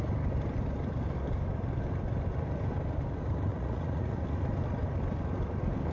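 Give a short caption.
Onboard sound of a Crossfire Korak 125cc motorcycle's single-cylinder engine running as the bike rides slowly through a street.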